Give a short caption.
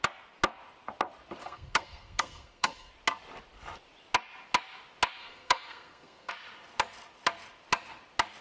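Hand tools striking wood and stony ground in sharp blows.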